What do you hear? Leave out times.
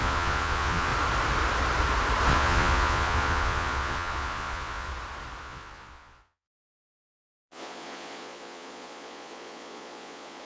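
Steady hissing noise with a held high tone.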